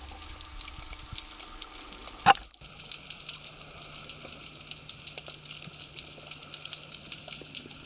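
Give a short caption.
Underwater speargun firing.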